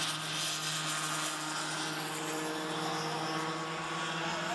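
Several Cadet 9 racing go-karts' small two-stroke engines buzzing steadily at speed as the pack passes, several engine notes overlapping.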